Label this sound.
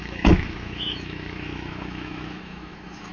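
ambient noise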